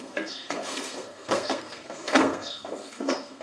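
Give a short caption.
Irregular metallic clinks, taps and scrapes as screws and a screwdriver work against a refrigerator condenser being screwed onto the back of the fridge, with a few sharper, louder knocks among them.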